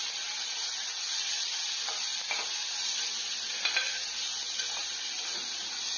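Onions, tomatoes and ginger-garlic paste sizzling in hot oil in an open aluminium pressure cooker, stirred with a metal spatula that clicks and scrapes against the pot a few times.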